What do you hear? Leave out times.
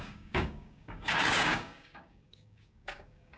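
A string of clicks, knocks and clatters as a small travel trailer is closed up: the entry steps and door of a Riverside Retro trailer being handled.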